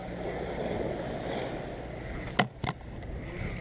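Spinning fishing reel being cranked to wind in line, with wind on the microphone and a low steady hum underneath. Two sharp clicks come close together a little under two and a half seconds in.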